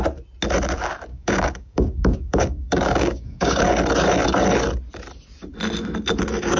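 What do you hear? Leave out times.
Dried cochineal being ground in a stone mortar and pestle: irregular gritty scraping and crunching strokes with short pauses.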